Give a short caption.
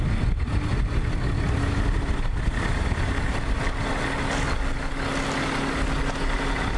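Bucket truck's engine running at idle with a steady hum.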